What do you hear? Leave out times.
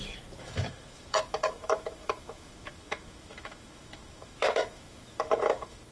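Scattered light clicks and taps of needle-nose pliers prying a tab and working a hard drive loose from the carrier tray of a Maxtor OneTouch II enclosure.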